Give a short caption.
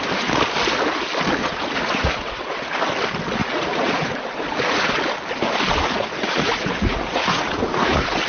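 Fast river riffle rushing and sloshing close by.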